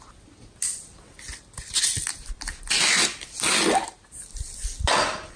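Small plastic containers of slime toppings being handled and opened, with foam beads and sprinkles tipped out: a series of short crunchy rustles and scrapes, the longest about halfway through.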